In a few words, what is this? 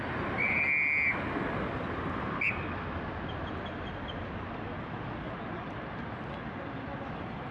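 road traffic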